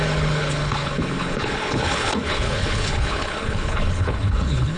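Getting into a Range Rover: a steady low hum from the idling car at first, then clicks and knocks of the door and someone climbing in, with one sharp clunk about two seconds in, followed by low rumbling handling noise.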